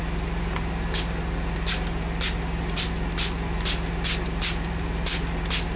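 Small plastic fine-mist spray bottle of acrylic ink pumped in quick short sprays, a dozen or so hisses roughly two a second, over a steady low hum.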